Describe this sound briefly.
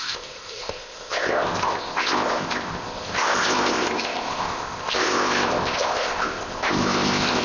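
Wading steps through water in rubber waders.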